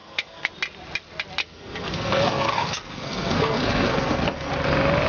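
Metal spatula tapping rapidly on an iron frying pan, about four sharp clicks a second, stopping about one and a half seconds in. Louder street noise with voices then takes over.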